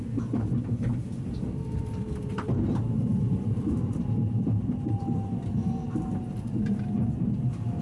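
683-series electric express train heard from inside the passenger car: a steady low rumble with a few light knocks. From about four and a half seconds in, a faint whine slowly falls in pitch.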